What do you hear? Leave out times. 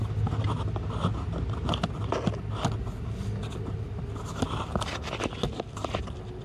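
Grinding wheel humming low while a twist drill bit is touched to it again and again by hand to sharpen the cutting tip, giving short, irregular gritty scrapes and clicks.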